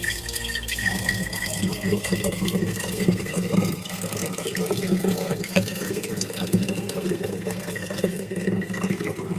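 Pickling liquid poured through a funnel into a glass bottle, a steady trickle as the bottle fills.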